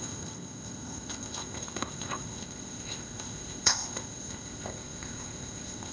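A measuring teaspoon scraping and clicking faintly as it scoops baking soda from a cardboard box, with one sharper click and a brief ring about four seconds in.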